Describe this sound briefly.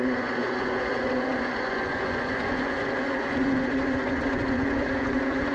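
Scratch-built RC model speedboat's motor running under way, heard close up from a camera inside the boat's cockpit over the rush of water.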